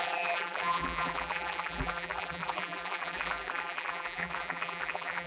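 Audience applauding after the concert's final number, with a few cheering shouts in the first second.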